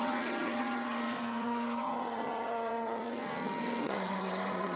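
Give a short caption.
Engine and propeller of a giant-scale radio-controlled aerobatic airplane, its throttle rising and falling over and over as it hangs nose-up in a low hover.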